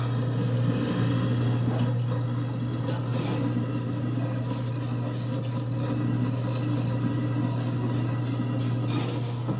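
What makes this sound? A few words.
running water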